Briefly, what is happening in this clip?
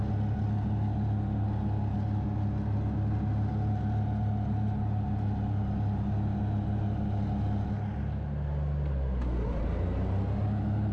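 A New Holland front-deck riding mower's engine runs steadily under mowing load.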